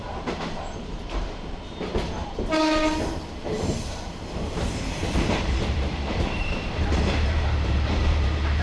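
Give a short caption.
Diesel railcar running over jointed track, heard from the driver's cab, with a steady run of wheel clicks at the rail joints.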